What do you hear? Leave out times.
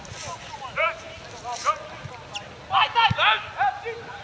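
Football players shouting and calling to each other across the pitch in short, high-pitched bursts.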